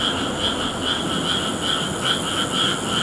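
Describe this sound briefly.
A steady chorus of frogs calling: many overlapping, rapidly repeated calls that run on without a break.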